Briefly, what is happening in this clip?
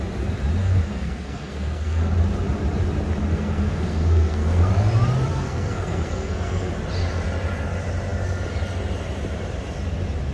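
City street traffic: motor vehicle engines running with a steady low hum.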